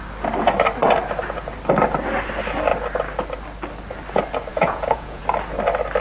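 Irregular small knocks, clicks and rustling as objects are handled and clothing moves, the loudest a sharp knock about a second in.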